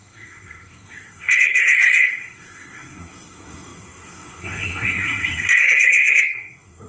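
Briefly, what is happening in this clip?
Yellow-vented bulbul (trucukan) singing.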